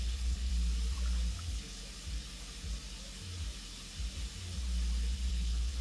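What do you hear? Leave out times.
Lemonade poured from a plastic pitcher into a plastic cup, under a low rumble that comes and goes.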